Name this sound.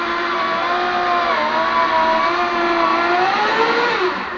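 drill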